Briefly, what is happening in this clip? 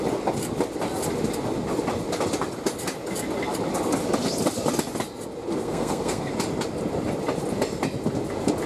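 Container freight train's loaded flat wagons rolling past on the adjacent track, a steady rumble with the clickety-clack of wheels over rail joints. The last vehicle.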